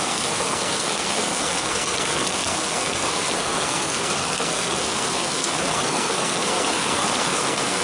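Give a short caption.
Steady rainfall: an even hiss that never breaks, with a few faint drop ticks.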